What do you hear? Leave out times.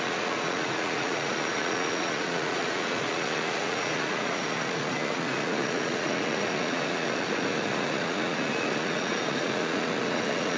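5-axis CNC milling machine cutting the blades of a turbocharger compressor wheel under flood coolant: a steady, loud hiss of coolant spray and cutting, with a thin, high, steady spindle whine above it.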